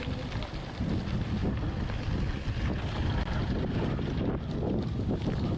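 Wind buffeting the microphone of a cyclist on the move: a heavy, uneven low rumble. The wind is gusty, typhoon-driven air.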